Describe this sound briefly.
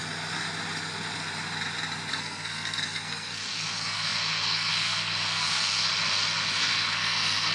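John Deere 7710 tractor's six-cylinder diesel engine running steadily under load, with the rush of a front cultivator and rear seedbed combination working through dry soil.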